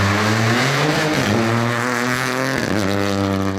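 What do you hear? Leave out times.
Rally car engines, among them a Peugeot 208 Rally4, revving hard as the cars pass at speed. The pitch climbs and drops over and over as they shift up and down through the gears.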